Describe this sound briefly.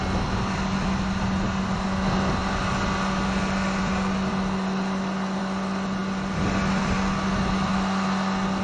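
Engine running steadily at constant speed with an even hum.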